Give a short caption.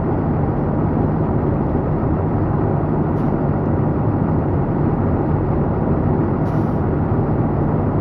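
A Thomas Saf-T-Liner C2 school bus's engine running steadily as the bus creeps forward at low speed, heard close up along the bus's side. A few faint high ticks sound now and then.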